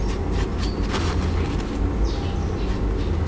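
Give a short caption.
Fingers spreading and smoothing wet plaster across a block: faint, irregular squishing and rubbing strokes over a steady low hum.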